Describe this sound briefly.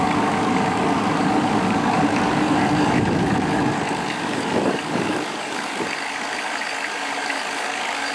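Vintage tractor engine running steadily as it pulls a trailed plough, a constant engine hum.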